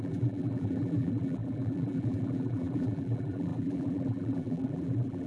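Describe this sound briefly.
Steady cabin drone of an ATR 42-600's Pratt & Whitney PW127 turboprop engines and six-blade propellers in the climb just after takeoff: an even, low hum with a few fainter steady tones above it.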